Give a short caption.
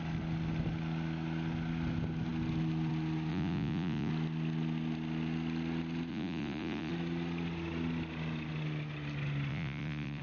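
Ultralight trike's engine running as the trike rolls over rough ground.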